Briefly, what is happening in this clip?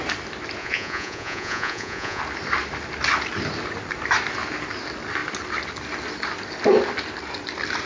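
Kelpie puppies eating soft mince and oats together from a plastic tray: scattered small wet clicks of licking and chewing.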